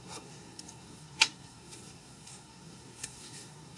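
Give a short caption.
Scattered metallic clicks and knocks from a piston and its band-type ring compressor being handled and worked into a cylinder bore of a Jeep engine block during an engine rebuild. The knocks are irregular.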